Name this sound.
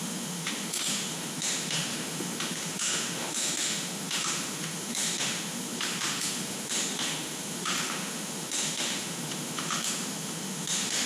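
ratchet wrench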